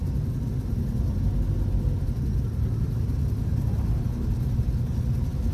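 Steady low rumble of a vehicle's engine, heard from inside the cabin.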